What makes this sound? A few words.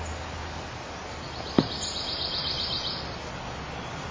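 ambient noise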